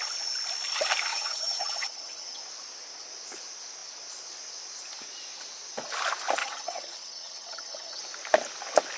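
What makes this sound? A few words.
water splashing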